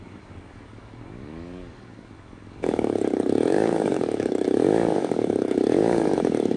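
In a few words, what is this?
model aircraft engine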